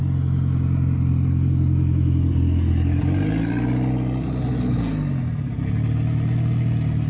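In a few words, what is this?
car engine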